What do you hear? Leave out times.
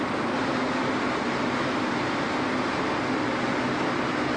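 Small hydropower plant's water turbine and generator running during commissioning.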